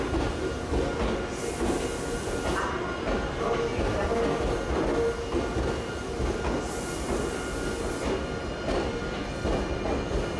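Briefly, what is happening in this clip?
Tobu 100 series Spacia electric limited express moving slowly through the station: irregular knocking of wheels over rail joints, with a steady whine running under it.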